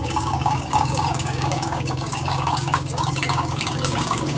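Coconut water trickling in a thin stream from a hole in a sprouting coconut into a ceramic mug.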